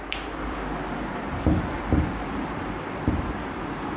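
A duster rubbing marker writing off a whiteboard: a steady scrubbing hiss, with a sharp click just after it starts and a few dull knocks against the board.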